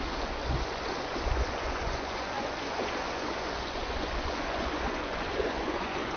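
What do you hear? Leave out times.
Muddy floodwater rushing past in a steady hiss.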